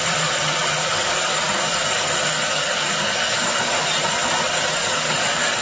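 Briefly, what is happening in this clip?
New Matter MOD-t 3D printer running mid-print: a steady mechanical whir as its motors drive the bed back and forth under the nozzle.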